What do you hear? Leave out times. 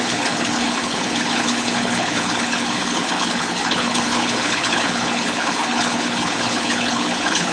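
Steady rush and trickle of circulating water from a saltwater reef aquarium, with a faint low hum underneath.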